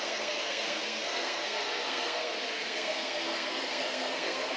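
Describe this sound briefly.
Steady hiss of a high-pressure water spray gun jetting onto a screen-printing mesh frame in a wash booth.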